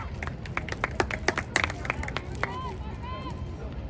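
Spectators' hand claps: a quick, uneven run of sharp claps that stops about two and a half seconds in.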